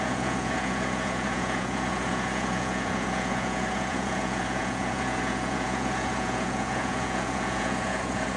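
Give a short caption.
Vintage Ford N-series tractor's four-cylinder flathead engine running steadily while the tractor drives along, heard close up from a camera mounted on the tractor.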